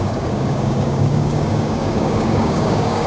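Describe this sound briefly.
Car engine hum and tyre and road noise heard from inside the cabin while driving, steady throughout.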